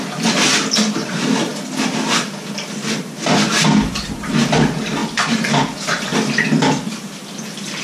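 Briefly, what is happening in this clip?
Dishes being washed by hand in a stainless-steel sink: water splashing and sloshing as a sponge scrubs, with irregular clinks and knocks of crockery and pots against the sink.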